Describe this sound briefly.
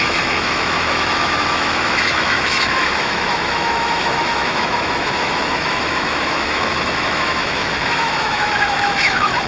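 Racing go-kart engine running at speed, heard from on board, its pitch slowly rising and falling as the kart speeds up and slows through the corners.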